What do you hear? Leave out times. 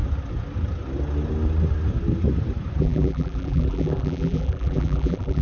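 Road vehicles with engines running, over a steady low rumble.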